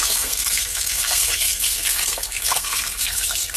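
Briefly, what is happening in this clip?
Water from a running garden hose splashing and trickling onto a wet paved floor, with many small irregular splashes.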